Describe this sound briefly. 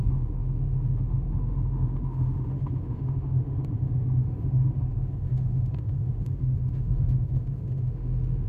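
Steady low rumble of a car's engine and tyres, heard inside the cabin while driving slowly.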